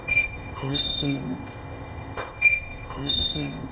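Camera shutter and studio flash firing twice, about two and a half seconds apart. Each shot is followed by two short high beeps of different pitch as the flash units recycle and signal ready.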